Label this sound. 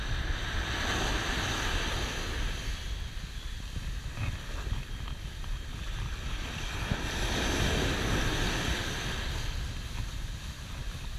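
sea waves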